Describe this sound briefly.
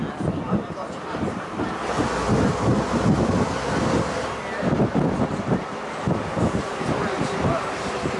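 Wind buffeting the microphone on the open top deck of a moving bus, with the bus's engine and road noise underneath.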